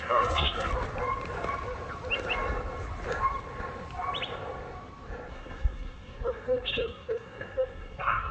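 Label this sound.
dog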